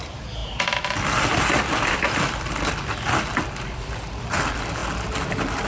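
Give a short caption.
Plastic hardware bags of screws and wall anchors crinkling, with sharp small clicks and clinks of the metal hardware being handled.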